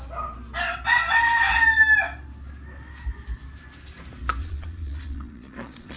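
A rooster crows once, a single call of about a second and a half starting about a second in. A few light clicks follow later.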